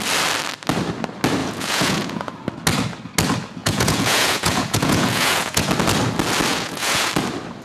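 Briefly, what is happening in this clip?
Consumer fireworks going off in a dense barrage.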